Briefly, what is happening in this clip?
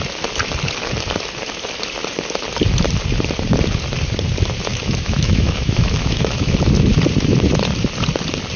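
Rain falling on a wet path and puddle strewn with fallen leaves: a steady patter of many small drops and splashes.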